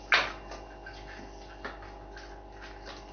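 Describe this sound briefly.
Plastic measuring cups and a cocoa powder packet being handled over a plastic mixing bowl while cocoa is measured out: a few scattered light clicks and knocks over a steady faint hum.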